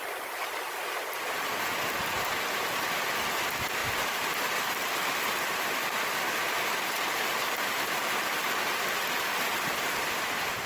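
Steady rain falling on a wet flat roof, an even hiss. A gust of wind buffets the microphone near the end.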